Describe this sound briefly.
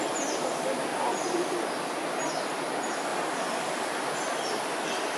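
Smooth-coated otters chirping and squeaking in short, high-pitched calls that come in scattered clusters, over a steady hum of background noise.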